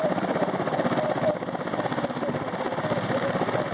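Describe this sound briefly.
Helicopter hovering low: steady, loud engine and rotor noise that doesn't let up.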